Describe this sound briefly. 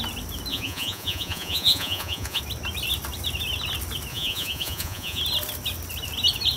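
A brood of baby chicks peeping nonstop, many high, short chirps overlapping, over a steady low hum.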